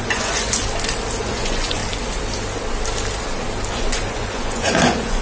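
Raw lamb pieces in a wet marinade of grated onion and tomato being turned over by hand on a plate: soft, irregular wet squishing and patting. A steady low hum runs underneath.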